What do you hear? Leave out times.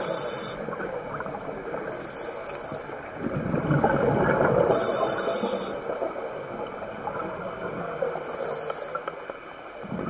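Scuba regulator breathing underwater.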